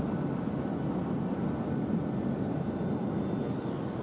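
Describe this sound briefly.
Aircraft engines running on an airport apron.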